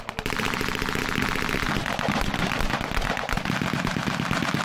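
Machine guns firing blank rounds in long, very rapid bursts, the shots running together into an almost unbroken rattle.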